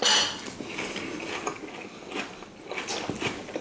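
Biting into and chewing a grilled lamb chop, opening with one sharp, loud crunch just after the start, then faint chewing and small clicks.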